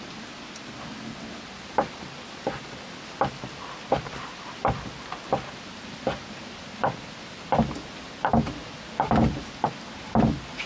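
A chef's knife slicing rolled, floured fresh pasta dough into ribbons, each cut ending in a knock of the blade on the board beneath. About fourteen cuts in an even rhythm, beginning about one and a half seconds in, a little closer together near the end.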